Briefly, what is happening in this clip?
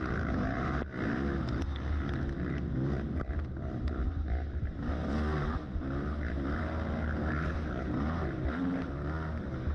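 Racing ATV engine under hard throttle, its pitch rising and falling as the rider works the throttle through the trail.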